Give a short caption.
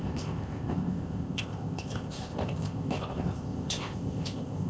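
A person chewing tapioca pearls from milk tea close to the microphone, with frequent small wet clicks and smacks over a steady low hum.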